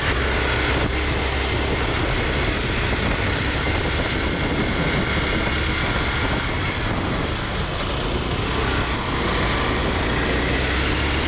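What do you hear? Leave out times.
Hero Xpulse 200's single-cylinder engine running steadily at riding speed, mixed with heavy wind rush over the rider's microphone.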